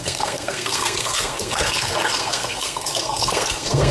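Kitchen tap running into a stainless steel bowl while hands swish and squeeze rice noodles in the water, with irregular splashes. Near the end the bowl is tipped and its water pours out into the sink.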